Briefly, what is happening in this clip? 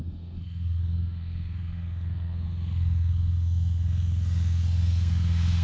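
Light high-wing single-engine plane at full power on its takeoff run.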